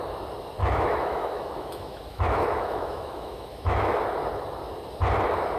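Four gunshots about a second and a half apart, each a sharp crack with a deep thump that rolls off in a long echo.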